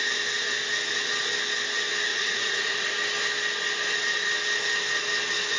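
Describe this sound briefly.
Bandsaw ripping lengthwise through a bark-covered green log, a steady cutting noise with a high whine over the motor's hum.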